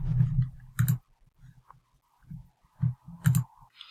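A handful of faint, separate clicks from working a computer while an entry is picked from an autocomplete dropdown list.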